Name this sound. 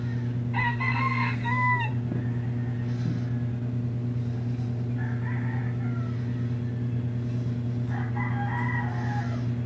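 chicken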